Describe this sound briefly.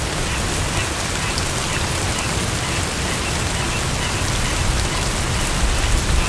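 Steady rain falling, an even hiss dotted with sharper ticks of single drops.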